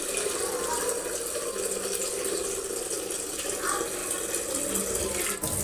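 Tap water running steadily into a vessel, stopping about five seconds in with a couple of knocks.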